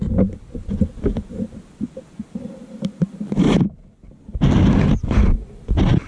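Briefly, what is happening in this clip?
Ballpoint pen scratching and rubbing on paper close to the microphone, irregular strokes.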